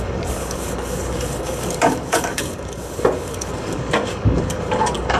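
Irregular sharp clicks and knocks from a fishing rod and reel as a hooked king salmon is played. Under them runs the boat engine's steady low rumble.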